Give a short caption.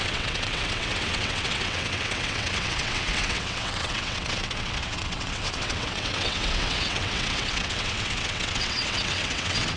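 Pressure washer jet carrying black sand blasting an old two-stroke engine: a loud, steady spraying hiss and spatter on metal and wet concrete, with the washer's steady low motor hum underneath.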